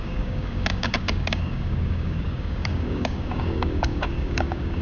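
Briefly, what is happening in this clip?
Sharp plastic clicks and taps, often several in quick succession, as a screwdriver pries at the clips holding the back cover on a Mazda CX-5 side-mirror housing. A steady low traffic rumble runs underneath.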